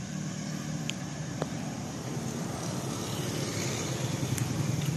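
Hino FM 260 JD dump truck's diesel engine running at low revs, a steady low drone that grows a little louder near the end.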